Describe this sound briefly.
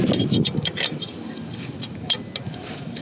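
Thin stainless-steel parts of a small folding grill (DOD Himitsu no Grill-chan) clinking and rattling as they are fitted together by hand, with scattered sharp metallic clicks and a few quick rattling clusters.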